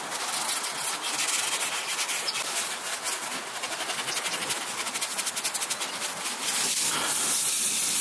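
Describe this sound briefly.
A cloth rag rubbed by a gloved hand over Baltic birch plywood, wiping on finish.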